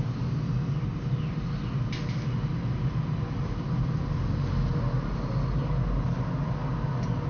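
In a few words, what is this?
hum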